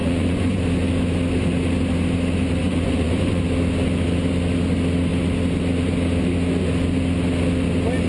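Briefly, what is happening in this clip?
Single-engine light aircraft's piston engine and propeller droning steadily in flight, heard inside the cabin.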